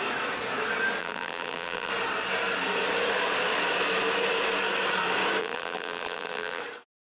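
iRobot Create drive motors and gearboxes whirring steadily as the robot is driven around the room by keyboard remote control, then stopping suddenly about seven seconds in.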